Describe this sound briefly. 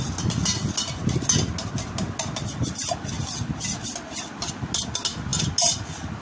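A spoon clinking and scraping against a steel cup as a child stirs lassi: repeated light, uneven clinks over a low handling rumble.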